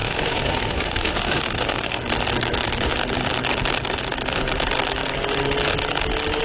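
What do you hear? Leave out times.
Racing kart engine heard from onboard at race pace.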